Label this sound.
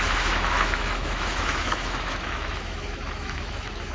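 rain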